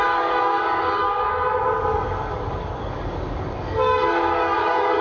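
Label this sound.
train horn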